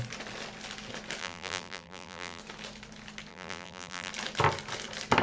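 Foil blind-bag packet crinkling as it is handled and opened, a steady crackle of small crinkles, with two sharper clicks near the end.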